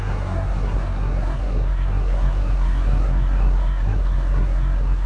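Low, steady drone of the Great Lakes freighter Algoma Niagara's diesel engines as the ship passes close by, growing a little louder over the first couple of seconds, over a haze of water wash and wind.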